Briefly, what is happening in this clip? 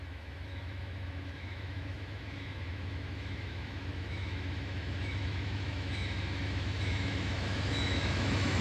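An Amtrak GE P42DC diesel locomotive approaches and passes at speed.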